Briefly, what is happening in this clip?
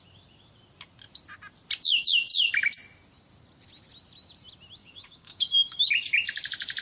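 A songbird singing in repeated phrases.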